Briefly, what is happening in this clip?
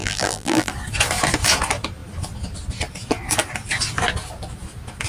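Pages of a large glossy photobook being turned by hand: a few soft, short paper swishes and rustles against a quiet room.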